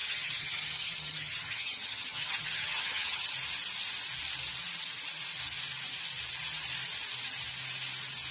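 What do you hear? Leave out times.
Masala-coated fish pieces shallow-frying in oil on a dosa tawa over a low flame: a steady, dense sizzle.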